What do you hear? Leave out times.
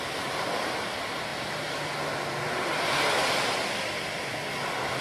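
Small sea waves breaking on a sandy beach and washing up the shore.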